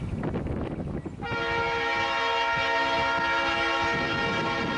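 Diesel locomotive's air horn sounding one long steady blast from about one and a half seconds in, for the grade crossing. Under it is the rumble of the approaching locomotive.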